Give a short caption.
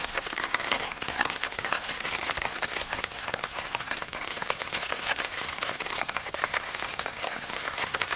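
Rain falling steadily: a hiss with many irregular, sharp drop ticks close by.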